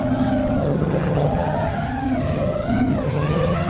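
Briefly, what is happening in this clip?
FPV racing quadcopter's brushless motors and propellers whining.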